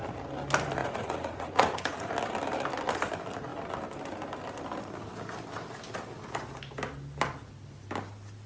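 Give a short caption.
Plastic ball rolling and rattling around the circular track of a cat's ball-and-scratcher toy as a cat bats it.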